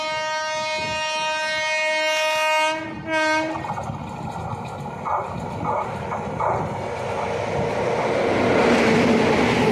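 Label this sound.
train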